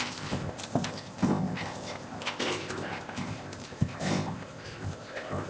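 Footsteps, shuffles and knocks on a stage as string players walk to their seats and settle chairs, stands and instruments, with one sharper knock about one and a half seconds in.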